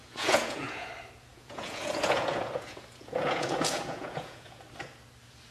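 Three scraping, rattling handling noises, each about a second long, as steel bumper support brackets are picked up and shifted into place.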